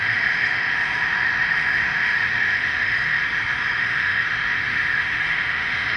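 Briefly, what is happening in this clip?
Model train running on the layout's track: a steady whirring hiss of the locomotive motors and the wheels rolling on the rails.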